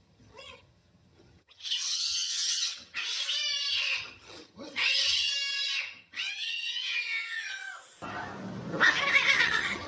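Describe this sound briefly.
A cat yowling in about five long, wavering calls one after another. The last call is harsher and noisier.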